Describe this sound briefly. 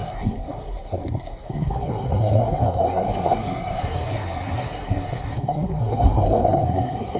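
Underwater sound recorded on a diver's camera.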